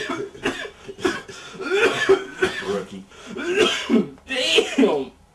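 A man's coughing fit: repeated harsh, voiced coughs from drawing in smoke from a cigar laced with weed.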